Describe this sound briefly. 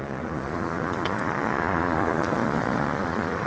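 Road traffic passing, swelling and fading in slow waves, over a steady low hum.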